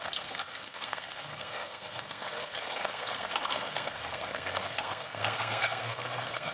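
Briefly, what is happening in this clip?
Sabudana vadas deep-frying in hot oil in a steel kadhai: a steady crackling sizzle, with small scraping clicks from a wire-mesh strainer turning them in the oil.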